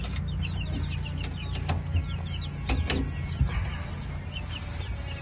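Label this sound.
chicken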